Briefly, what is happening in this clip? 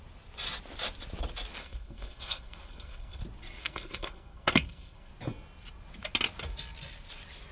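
An aluminium spirit level and hand tools knocking and scraping against a brick and concrete step, with a few sharp knocks and stretches of scraping between them.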